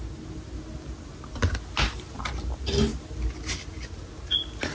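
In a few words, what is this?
trading cards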